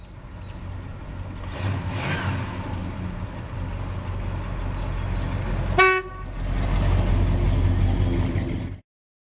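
1970 Oldsmobile Cutlass 442's 455 V8 running as the car drives past, with one short car-horn toot about six seconds in. The engine gets louder near the end as the car passes close, then the sound cuts off abruptly.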